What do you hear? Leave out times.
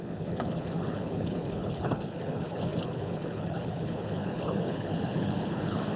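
Vehicle engine running steadily under load, a snowbound minivan being pulled out on a tow chain.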